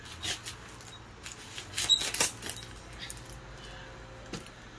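A kitchen knife cutting through an onion on a cutting board: a few scattered light knocks and clicks as the blade goes through and meets the board, over a steady low hum.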